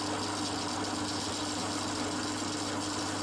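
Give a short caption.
Bench drill press running steadily while a homemade tool-steel boring cutter enlarges the barrel bore of a VW Beetle 1200 crankcase to take 1600 barrels: a constant machine hum with a strong steady tone.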